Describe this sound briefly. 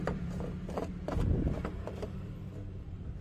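Scattered clicks and light knocks of blender parts being handled.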